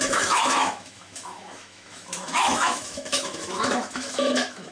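Empty plastic drinks bottle crackling and clattering on a hard floor as a young pug bites and pushes it around, in three spells of noise.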